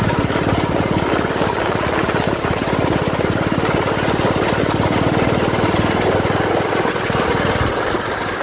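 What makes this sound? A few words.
vehicle engine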